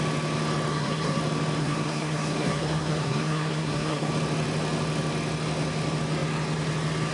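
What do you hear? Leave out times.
Propeller aircraft engine droning steadily, heard from inside the cockpit, through approach and landing roll.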